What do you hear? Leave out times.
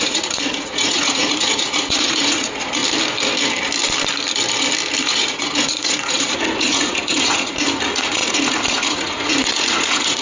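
Small balls rolling and clattering down a plastic marble run: a dense stream of clicks and rattles as they run along the chutes, drop through tubes and knock together in the catch trays.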